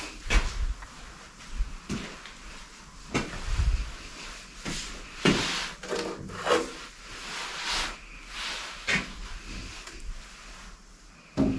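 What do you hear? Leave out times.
Irregular footsteps, scuffs and knocks in a small bare room, a dozen or so short hits at uneven intervals, the sound of someone moving about and handling things on a gritty concrete floor.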